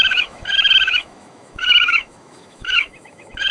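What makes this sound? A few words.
raccoon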